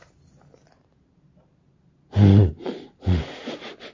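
Soft rustle of a paper leaflet being unfolded, then about two seconds in a man laughs in several short, breathy, snorting pulses.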